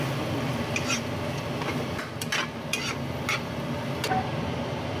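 A spatula stirring diced potatoes and carrots in a non-stick frying pan, scraping and knocking against the pan several times, over a steady low hum.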